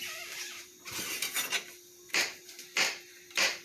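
Kitchen knife chopping food on a cutting board: some soft handling and scraping, then three sharp chops about two-thirds of a second apart in the second half.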